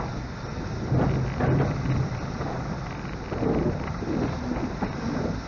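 GWR King class steam locomotive 6023 'King Edward II', a four-cylinder 4-6-0, moving slowly with uneven exhaust beats, the loudest about a second in, over a steady rumble of wind on the microphone.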